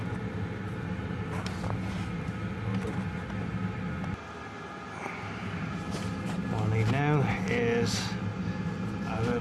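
A man speaking briefly and indistinctly near the start and again about three-quarters of the way through, over a steady low hum that drops in level about four and a half seconds in.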